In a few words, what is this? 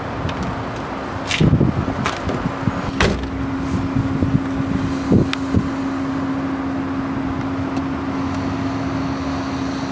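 car door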